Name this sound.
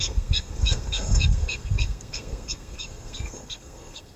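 animal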